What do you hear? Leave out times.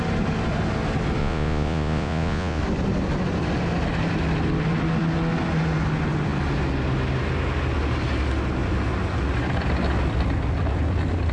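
Snowmobile engine running under way, heard from the rider's seat.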